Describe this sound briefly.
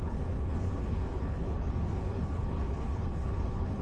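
A V/Line A class diesel locomotive under way, heard from the cab as a steady low rumble.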